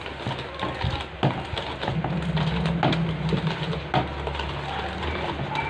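Wire whisk beating thick ube muffin batter in a stainless steel bowl: a steady wet stirring with three sharp clinks of the whisk against the bowl, the loudest sounds.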